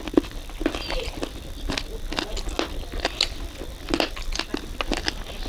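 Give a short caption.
Close-up chewing and wet mouth smacks of a person eating rice and curry by hand, with sharp irregular clicks scattered through.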